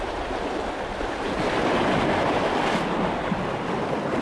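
Sea waves washing in, one surge building to a peak about halfway through and easing off, with some wind on the microphone.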